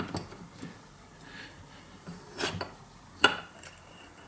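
A hydraulic bottle jack's steel ram being pushed back down into its cylinder by hand: faint rubbing with a few light metal clicks and knocks, the sharpest about three and a half seconds in.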